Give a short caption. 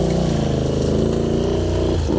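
ATV engines running.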